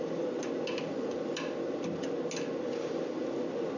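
A handful of sharp, light ticks at uneven intervals over a steady low background hum.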